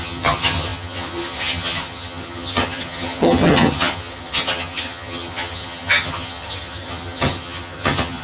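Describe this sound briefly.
A steady, high-pitched drone of insects, with scattered knocks and clunks of objects being handled.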